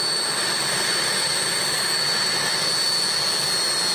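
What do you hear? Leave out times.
The twin General Electric CJ610 turbojets of a Messerschmitt Me 262 replica run steadily on the ground. A constant high whistling whine sits over a loud, even hiss of jet noise.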